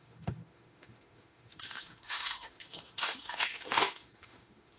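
Foil wrapper of a hockey trading-card pack being torn open and crinkled by hand, in several crackling bursts from about two to four seconds in. A single light tap about half a second in.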